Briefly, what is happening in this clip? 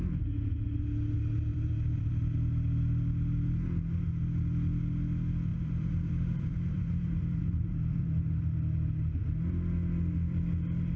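Motorcycle engine running at road speed, its note stepping in pitch a few times as the rider changes gear, with a steady rush of wind noise over it.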